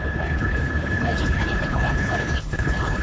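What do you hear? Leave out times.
Helicopter running, heard from aboard.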